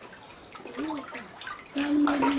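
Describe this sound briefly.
Water sloshing and lapping as an otter swims in a shallow concrete tank.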